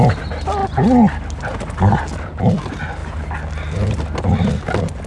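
A border collie making short vocal sounds as it tugs a wheelchair along by a strap in its mouth.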